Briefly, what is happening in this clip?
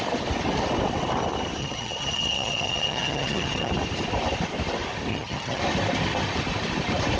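Passenger train running steadily on the rails, a continuous rumble with the clickety-clack of wheels over rail joints.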